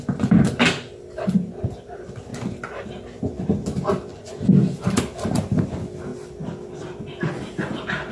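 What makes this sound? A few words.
puppy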